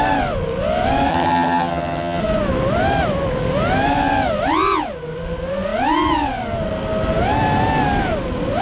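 FPV quadcopter's brushless motors and propellers whining, the pitch rising and falling about once a second as the throttle is punched and eased through banking turns.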